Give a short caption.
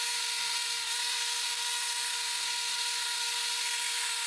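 Bench grinder running steadily while a tungsten carbide rod is ground against its wheel to form a fly cutter's angled point: a loud, even hiss over a steady hum.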